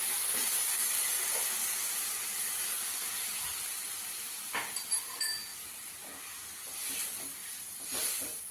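Water just poured into a hot kadhai of fried masala, chana dal adauri and potatoes, sizzling loudly; the sizzle dies down steadily over several seconds as the water takes up the heat. A few short clicks and scrapes of a steel spatula on the pan come about five seconds in and again near the end.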